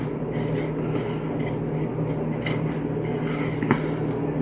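Hands pressing and turning a fish fillet in dry breadcrumbs on a ceramic plate: faint scratchy rubbing with a few brief scratches, over a steady low hum.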